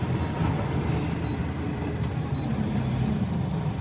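Tata 5530 eighteen-wheeler's diesel engine running at road speed under load, a steady low rumble with road noise. A few short, thin high-pitched tones sound over it about a second in and midway, and a longer one near the end.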